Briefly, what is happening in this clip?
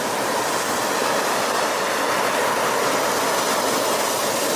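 Ocean surf over a steady bed of brown noise.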